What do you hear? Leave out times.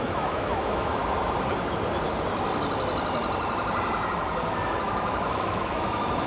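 Busy exhibition-hall din around RC model trucks being driven: a dense, steady wash of noise.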